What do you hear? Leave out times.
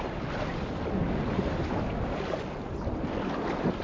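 Sea water splashing and sloshing around a paddleboard as it is paddled and kicked through shallow waves, with wind buffeting the microphone. Irregular small splashes stand out over a steady rush of water and wind.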